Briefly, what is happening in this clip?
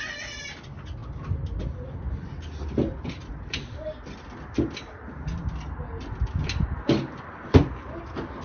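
Home gymnastics bar frame knocking and thudding as a girl swings and moves on it.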